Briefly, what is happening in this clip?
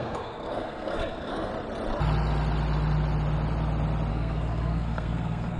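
Tractor diesel engine running as the John Deere pulls out with the mower conditioner in tow.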